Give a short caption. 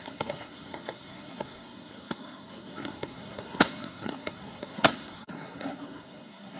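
Macaques handling large inflated balls on dry leaf litter: scattered taps, rubs and crackles.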